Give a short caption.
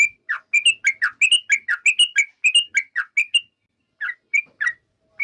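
Yellow-vented bulbul (trucukan) singing.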